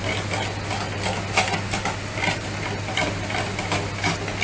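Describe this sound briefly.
Wire whisk beating egg yolks and liquid milk in a plastic mixing bowl: a rapid, irregular clicking of the wires against the bowl that keeps going.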